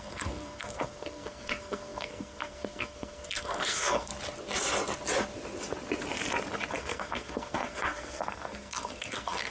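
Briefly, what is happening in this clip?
Close-miked biting and chewing of crispy pan-fried Korean potato pancake (gamja-jeon): a dense run of irregular crisp crackles and wet chewing, with louder bursts of crunching now and then.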